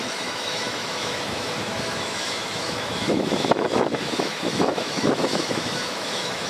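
A Cummins 6.7L ISB diesel engine runs steadily, driving the PTO hydraulic pump as the bucket boom moves, with a constant hiss and some uneven bursts of noise in the second half.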